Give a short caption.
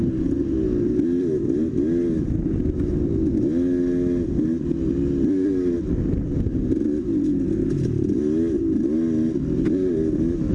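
Dirt bike engine ridden off-road.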